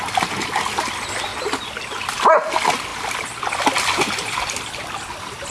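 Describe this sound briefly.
Two dogs splashing and wading through a shallow stony stream, with water trickling and splattering around their legs. Occasional dog play sounds are mixed in.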